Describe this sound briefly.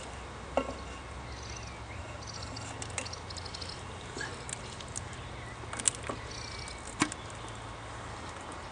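A few sharp, isolated clicks from oiling a Bamford 3 hp stationary engine by hand with a pump oil can and easing its flywheel round, over a quiet background with faint bird chirps.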